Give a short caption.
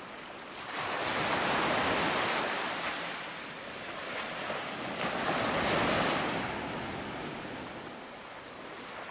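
Ocean surf: waves breaking and rushing in.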